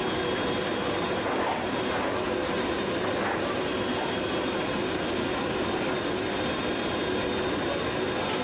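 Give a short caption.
Steady jet engine whine and rush from aircraft running on the flight line, with a few metallic clanks as aluminium loading-ramp sections are handled and set down.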